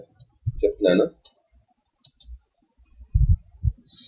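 A few sharp computer keyboard keystroke clicks as code is typed, followed by a couple of dull low thuds near the end.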